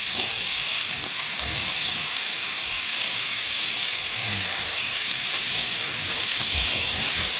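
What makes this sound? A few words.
frying food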